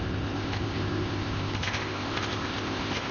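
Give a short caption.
Diesel engine of a heavily loaded acacia-log truck working hard at a steady pitch as it crawls up a muddy slope, with a few sharp cracks on top.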